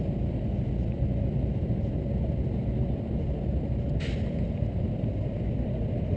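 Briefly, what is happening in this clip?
A steady low rumble of outdoor urban background, like motor traffic.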